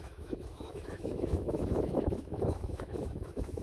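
Wind buffeting the microphone, a rough, uneven rumble that grows louder about a second in.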